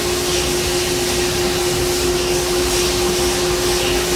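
Steady drone of a Citizen Swiss-type CNC lathe running idle, its pumps and fans giving an even hiss with a constant mid-pitched hum.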